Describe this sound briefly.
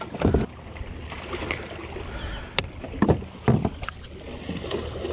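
A few short knocks and bumps against the kayak's plastic hull and gear as a freshly caught largemouth bass is swung aboard on the line and taken in hand, over steady wind rumble on the microphone.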